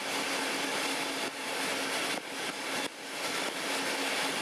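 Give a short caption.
DB class 218 diesel-hydraulic locomotive growling under load as it hauls a two-coach train up a steep grade, heard from a window of the train, with a steady engine drone under a dense rush of wind and wheel noise.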